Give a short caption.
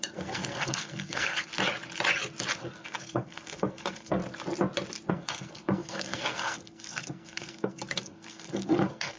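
Metal spoon stirring and scraping a thick cream cheese, cheddar and bacon mixture around a ceramic bowl, with frequent irregular clinks and scrapes against the bowl's sides. A steady low hum runs underneath.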